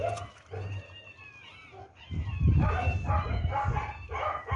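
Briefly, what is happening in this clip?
Many dogs whining, yipping and barking together, excited as food is poured into their trough.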